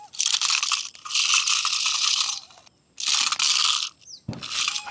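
Remote-control king cobra toy snake grinding over a stony surface in three short bursts of gritty noise, stopping between them as it keeps snagging on the stones.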